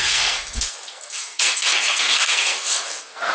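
Light handling noises as a length of wooden trim is held and fitted against a wall: rustling and scraping, a sharp knock about one and a half seconds in, and a short click near the end.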